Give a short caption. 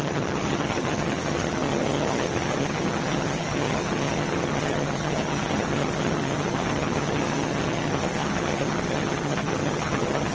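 Steady wind rush over the microphone of a camera on a BMW S1000XR motorcycle being ridden, blended with engine and road noise; no distinct engine note stands out.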